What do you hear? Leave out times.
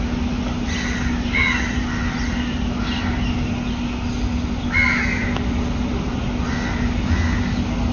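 Crows cawing in short calls at irregular intervals, over a steady low hum.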